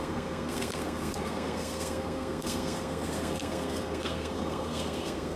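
Clear plastic photo sleeves and paper crinkling as they are handled, with several short crackles, the sharpest about a second in. Under them runs a steady low hum.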